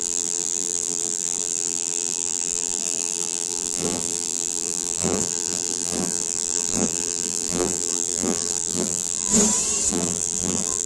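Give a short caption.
Steam locomotive standing with a steady hiss of steam.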